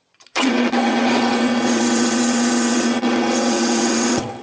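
Drill press motor running steadily with a twist bit boring a hole through clamped plywood, starting about half a second in. A brief high squeal comes near the end.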